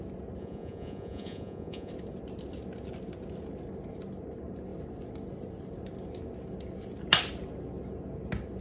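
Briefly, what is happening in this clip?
A handful of sharp clicks and knocks as spice shakers and their lids are handled and set down on a tile countertop.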